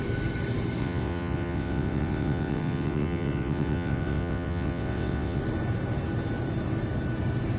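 Steady drone of a vehicle in motion, an even rushing noise with a faint steady whine, fading out at the very end.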